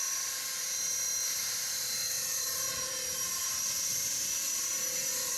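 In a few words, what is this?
RC helicopter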